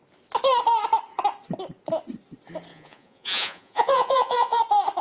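A sheet of paper is torn, and a baby answers with a quick run of high, chopped giggles. A little past halfway the paper is torn again, and the baby laughs again, longer.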